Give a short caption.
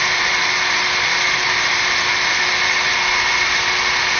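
Small electric motors of a working scale-model grain dryer running steadily.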